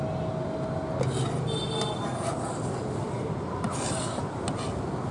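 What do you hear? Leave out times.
Cleaver blade scraping across a round wooden chopping block, a few scraping strokes.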